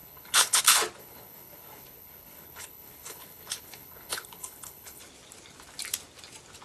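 Close-miked mouth sounds of a person eating ramen noodles: a quick cluster of loud mouth noises about half a second in as the noodles go in, then faint scattered chewing clicks.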